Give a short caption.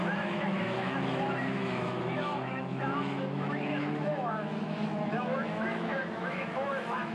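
A field of sport compact dirt-track race cars running together, several four-cylinder engines overlapping, their notes rising and falling as they work through the turns.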